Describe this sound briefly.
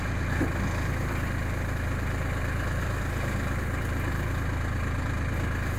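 Branson compact tractor's diesel engine running steadily, driving its backhoe attachment as it digs into a frozen gravel pile.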